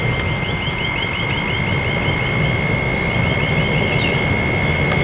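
Computer fan blowing air into a lit TLUD wood-gas stove, its speed controller turned up: a steady rush of air with a steady high whine. A faint chirping repeats about five times a second.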